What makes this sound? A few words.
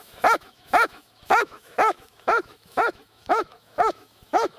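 dog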